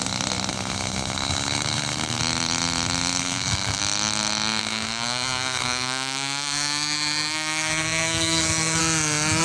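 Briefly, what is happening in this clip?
Engine of a radio-controlled scale model biplane running.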